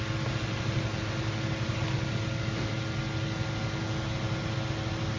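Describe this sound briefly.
Canon PIXMA MX870 all-in-one's automatic document feeder drawing a page through and scanning it: a steady motor hum.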